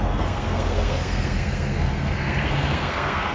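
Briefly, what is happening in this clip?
Road traffic going past: a steady low rumble of vehicle engines over tyre and street noise.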